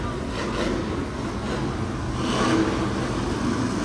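Loud, steady engine noise from vehicles being driven, with no clear single pitch.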